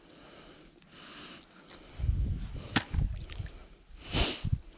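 Gillnet being pulled by hand out of a river: water sloshing and splashing off the wet mesh, with uneven rustling from the handling. There is a sharp click around the middle and a short splash soon after.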